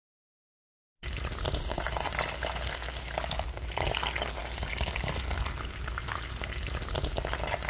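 Brewed coffee pouring from a syphon brewer's glass bulb into a glass mug, a steady crackling trickle that starts suddenly about half a second in. A faint low hum sits underneath.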